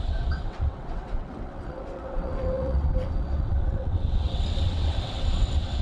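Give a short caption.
Tram running on rails: a steady low rumble, with thin high-pitched wheel squeals that come and go and a scattering of clicks from the wheels on the track.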